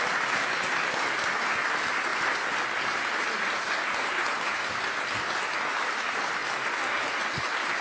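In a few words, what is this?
applause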